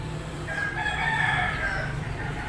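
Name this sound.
rooster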